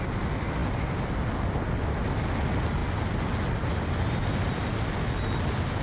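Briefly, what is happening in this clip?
Wind rushing over the microphone while riding a Honda Forza 250 scooter at highway speed, with a steady low rumble of the scooter and road underneath.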